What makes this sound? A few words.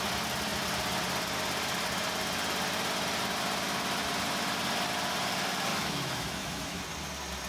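truck engine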